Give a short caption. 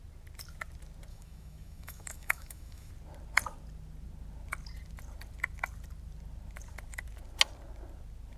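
Topwater stick lure being twitched across calm water, giving short irregular pops and little splashes, over a low steady hum.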